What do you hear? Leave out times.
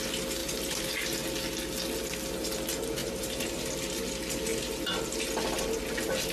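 Bacon strips sizzling and crackling in a nonstick skillet over a steady hum. Metal tongs click against the pan now and then as the strips are turned.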